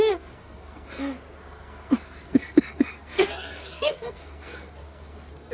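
A person laughing: a few arching laughs at the start, scattered short chuckles and snickers through the middle, and a louder burst of laughter near the end.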